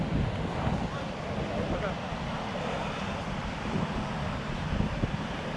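Wind buffeting the microphone in a steady rumble, over the wash of surf breaking on the beach.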